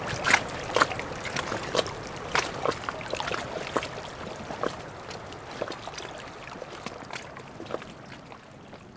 Wavelets at the edge of the lake, we can hear dogs away, Zoom H6